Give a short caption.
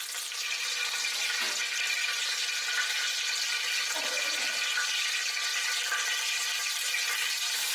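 Oil with ground black pepper sizzling and crackling in an aluminium stockpot on a gas burner, growing louder as it heats, with a few light knocks.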